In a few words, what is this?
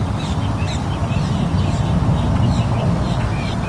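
bird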